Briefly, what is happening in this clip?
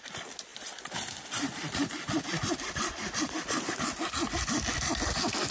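Hand pruning saw cutting through a pine branch at the trunk: long runs of rapid back-and-forth strokes, with a couple of short pauses.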